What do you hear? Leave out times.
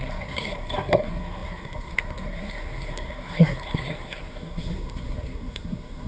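Underwater noise picked up by a GoPro in its waterproof housing: a muffled, steady low rush of water with gurgles and a scattered handful of sharp knocks.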